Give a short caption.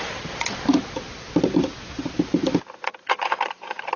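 Clicks and taps of a plastic outlet cover plate being fitted against the wall and its screw driven in.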